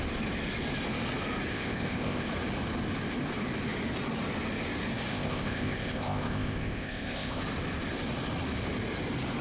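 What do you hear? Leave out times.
Freight train passing through a station.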